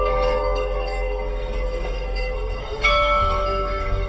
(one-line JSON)
{"title": "gorod Vorkuta, République des Komis, Russie - easter bells", "date": "2014-04-20 10:34:00", "description": "Eester bells rung by hand.", "latitude": "67.51", "longitude": "64.07", "altitude": "173", "timezone": "Europe/Moscow"}